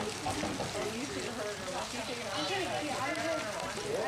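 Indistinct chatter of several people's voices, over a crackling hiss, with a couple of sharp clicks in the second half.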